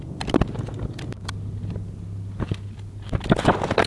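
Small hand-tool and wiring handling sounds: a sharp click about half a second in as a hand wire stripper closes on a thin wire, light rustling and faint clicks, then a quick cluster of sharper clicks near the end as the wires and the switch are handled.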